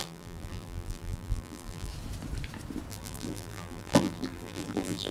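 A dog playing with a ball on concrete: light scuffs and patter, with one sharp knock about four seconds in.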